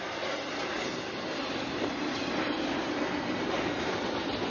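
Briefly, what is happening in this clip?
Freight train cars rolling past close by: the steady rumble and clatter of an intermodal train's trailer flatcars and double-stack well cars, wheels clicking over the rail joints.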